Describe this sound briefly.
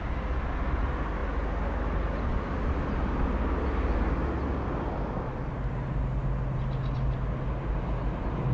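Passing trains on an electrified main line. A Class 350 electric multiple unit rumbles as it approaches.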